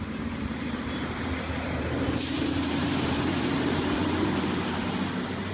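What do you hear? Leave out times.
Road traffic passing.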